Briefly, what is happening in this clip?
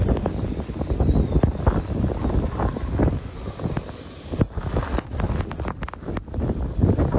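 Typhoon wind of about 25–30 knots gusting hard against the microphone, with rain driving across the deck; the gusts rise and fall without a break.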